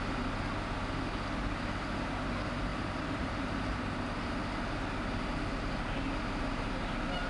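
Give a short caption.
Underfloor diesel engines of a first-generation British Rail diesel multiple unit running steadily while it stands, with a rough note likened to a decrepit Ford Cortina. The unit is struggling to get going.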